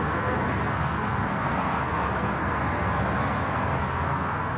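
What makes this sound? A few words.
ambient noise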